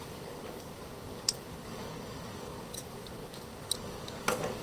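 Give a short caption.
Small plastic miniature toy pieces being handled and set down: scattered faint clicks and taps over a steady hiss.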